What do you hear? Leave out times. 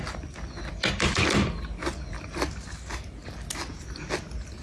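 A person chewing and crunching fresh cucumber and meatballs, with many small crisp bites and mouth clicks.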